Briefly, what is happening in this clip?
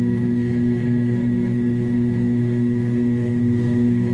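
Cabin sound of a McDonnell Douglas MD-83 climbing after takeoff, its rear-mounted Pratt & Whitney JT8D engines running at steady power: a loud, even drone with a few steady tones in it.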